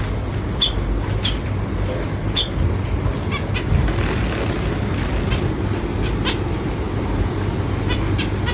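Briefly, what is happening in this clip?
Pet finches giving short, high calls at irregular intervals, about a dozen in all, over a low steady background hum.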